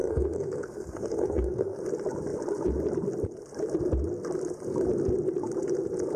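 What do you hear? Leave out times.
Muffled water rushing and sloshing as heard by a camera held underwater, with irregular low thumps throughout.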